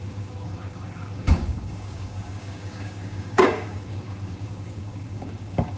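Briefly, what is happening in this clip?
Kitchen clatter.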